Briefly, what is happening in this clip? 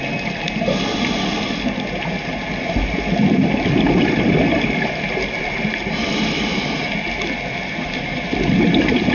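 Scuba diver breathing through a regulator underwater: each breath is a short hiss of inhaling.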